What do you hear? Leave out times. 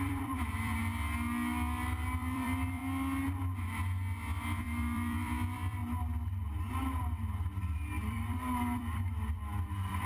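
Toyota Corolla race car's engine heard from inside the cabin under hard driving. Its pitch climbs through each gear and drops at every shift or lift, over and over, above a constant heavy low rumble.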